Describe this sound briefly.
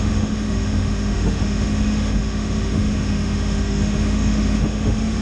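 Snowmobile engine running steadily while riding along a trail, its drone easing off and picking up again briefly a few times.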